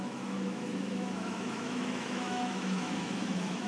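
A steady low hum over background room noise, with no distinct events.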